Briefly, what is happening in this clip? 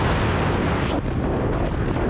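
Wind rushing over the camera microphone of a riding e-scooter.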